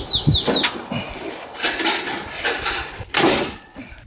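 Clicks and clacks of metal parts on a lift-type Paseco kerosene heater as its wire guard and body are raised and latched, the loudest clack about three seconds in. A bird chirps quickly several times at the start.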